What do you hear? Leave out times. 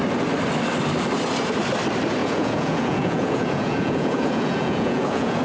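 Empty BNSF intermodal well cars rolling past: a loud, steady rolling noise of steel wheels on rail.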